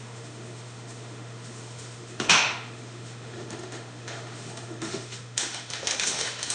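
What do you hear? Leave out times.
Spice container being handled and shaken over a bowl of raw chicken drumsticks during seasoning.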